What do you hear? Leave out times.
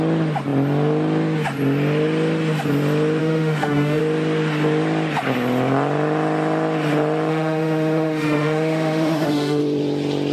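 A car engine rising in pitch.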